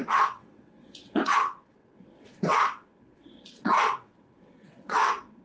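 Short, forceful exhalations, one with each strike of a rear-hand, front-leg drill, coming about every 1.2 seconds in an even rhythm.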